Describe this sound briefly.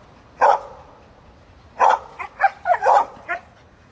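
A dog barking over and over in quick runs of short barks.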